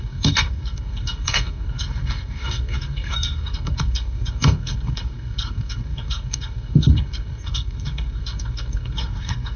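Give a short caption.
Small, irregular metallic clicks and scrapes of hand tools working screws and parts on a clock movement.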